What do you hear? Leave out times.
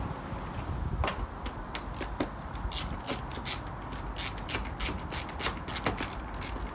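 Ratcheting stubby screwdriver turning a screw in a uPVC door hinge, its ratchet clicking in quick, uneven runs of sharp clicks.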